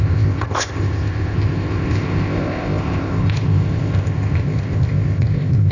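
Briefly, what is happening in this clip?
Cats chewing cooked chicken wings, with a few sharp clicks of bone on the tiled floor, over a steady low rumble.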